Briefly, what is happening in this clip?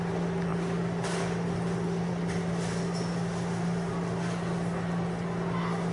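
A steady low hum.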